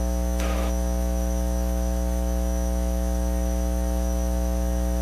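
Steady electrical mains hum on the sound feed: a constant drone made of many evenly spaced tones that does not change. A faint short sound comes just under a second in.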